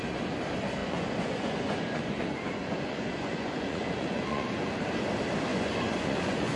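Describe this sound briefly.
Mixed freight train of boxcars, centerbeam flatcars and tank cars rolling past at close range: steel wheels running loudly and steadily over the rails.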